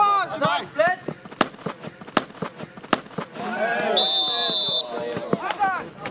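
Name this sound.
football kick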